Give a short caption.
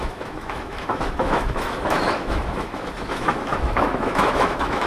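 Motorcycle crossing a rickety bridge deck of mixed wooden planks and iron, the loose boards clattering and knocking under the wheels in an irregular rattle with dull low thumps.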